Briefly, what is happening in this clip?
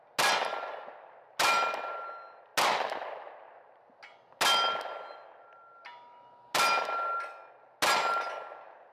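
Glock 43X MOS 9mm pistol fired at a slow, steady pace.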